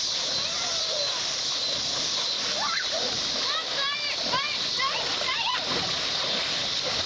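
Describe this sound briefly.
Water splashing and sloshing in a swimming pool as a boy swims face-down and kicks, with a steady rush of water noise.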